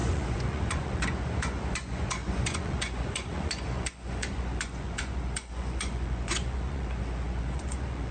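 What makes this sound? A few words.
brake caliper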